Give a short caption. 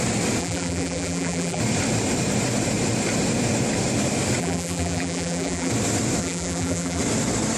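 Steady loud hum and hiss of industrial woodworking machinery running at a Schelling panel saw, with no distinct strokes or changes in pitch.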